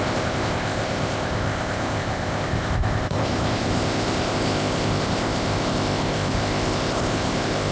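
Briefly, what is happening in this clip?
Rushing water of a rocky mountain river's rapids, a steady hiss.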